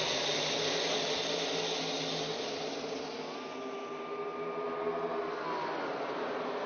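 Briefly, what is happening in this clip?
A pack of NASCAR Cup Series V8 stock cars racing at full throttle, many engine notes layered together.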